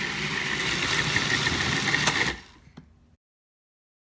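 Steady machine-like hum with a faint high whine. It drops away about two and a half seconds in, with a click, and the sound then cuts off to silence.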